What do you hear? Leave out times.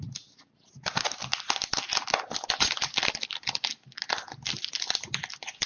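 Wrapper of an Upper Deck hockey card retail pack being torn open and crinkled, a long dense crackle of plastic.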